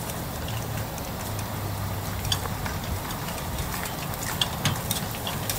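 Several soldiers' boots walking on a dry pine-forest floor, irregular crunches and twig snaps that grow busier from about halfway through, over a low steady hum.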